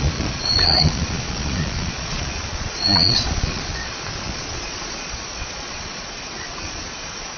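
Night insect chorus: a steady faint high-pitched trill, with two short, sharp high chirps in the first half. A low rumble of movement near the microphone fades away through the second half.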